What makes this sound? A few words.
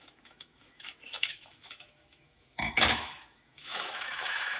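beans pouring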